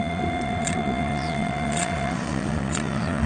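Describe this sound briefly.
Radio scanner sounding fire-dispatch alert tones: three steady tones of different pitches in turn.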